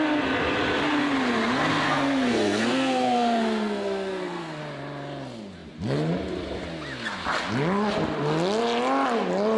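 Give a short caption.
Rally cars at racing speed on a special stage. First a rally car accelerates hard through the gears with heavy tyre and road noise.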